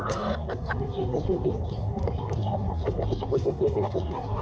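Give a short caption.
A flock of domestic chickens, hens and roosters, clucking as they feed together on spilled food. Short low clucks come in small runs, mixed with many short clicks.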